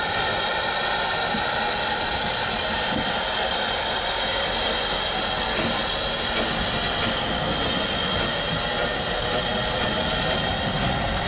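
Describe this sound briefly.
Steady loud hiss of steam from a P class 0-6-0 steam tank engine.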